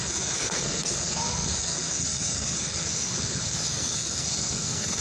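Steady outdoor background hiss with a low rumble, a sharp click about a second in, and a faint short chirp soon after.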